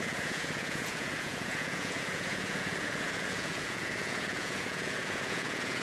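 Steady outdoor background noise: a constant high-pitched drone over a low rumble, with no distinct events.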